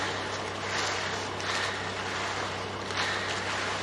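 Concrete rakes and a straightedge screed being dragged through wet concrete, scraping strokes coming roughly once a second, over the steady low hum of an engine running.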